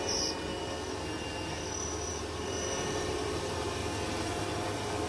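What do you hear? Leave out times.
Mini bench lathe (BHC250V, 750 W motor) running under a deeper cut, turning the outside diameter of a round metal bar as long curling chips come off the tool: a steady motor-and-spindle hum with several held tones.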